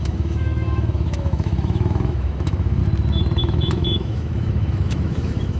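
A vehicle engine running steadily close by as a low rumble, with a few sharp knocks of a curved sickle blade chopping into the husk of palmyra fruit (ice apple).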